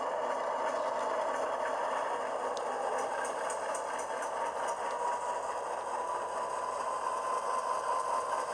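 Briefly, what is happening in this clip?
The sound decoder of an HO-scale Athearn Union Pacific Dash 9-44CW model locomotive plays its diesel engine sound through the model's small speaker as it runs: a steady engine rumble.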